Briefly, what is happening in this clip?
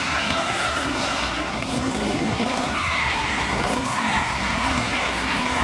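Nissan 240SX's swapped Infiniti Q45 V8 revving up and down again and again while the rear tyres squeal and skid continuously through a drift.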